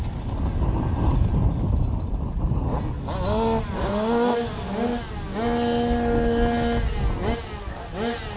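Several 85cc two-stroke speedway bike engines at the start gate: a low rumble at first, then the riders blip their throttles in short rising-and-falling revs. One rev is held steady for about a second and a half in the middle, and the blipping resumes near the end.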